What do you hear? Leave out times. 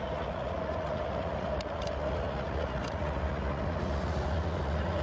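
Canadian Pacific GE ES44AC diesel locomotive approaching under power, its engine a steady low rumble that grows louder.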